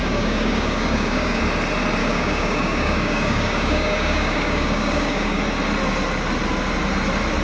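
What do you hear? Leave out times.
Vehicle engines running: a motorcycle engine idling close by, with a Mitsubishi Fuso truck's diesel engine moving slowly ahead.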